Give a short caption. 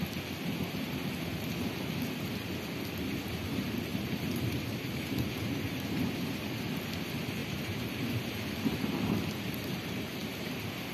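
Steady heavy rain falling on wet pavement and puddles.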